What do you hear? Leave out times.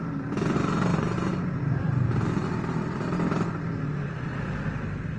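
Yamaha RXZ two-stroke single-cylinder motorcycle engine being ridden, its revs rising and falling several times as the throttle is opened and closed.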